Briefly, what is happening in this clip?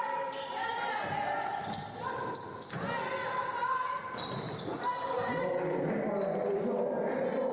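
A basketball being dribbled and bouncing on a hardwood court during play, with voices calling out, all echoing in a large, near-empty sports hall.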